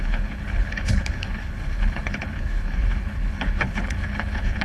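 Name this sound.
diesel engine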